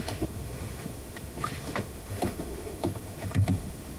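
Light plastic clicks and knocks as the clip of a turbocharger-shaped vent air freshener is pushed into the slats of a car's dashboard AC vent: a few separate clicks from about two seconds in, the sharpest near the end.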